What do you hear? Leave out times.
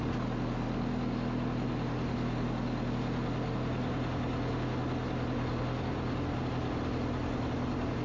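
Old farm tractor's engine running steadily while towing a hay rake through the windrows.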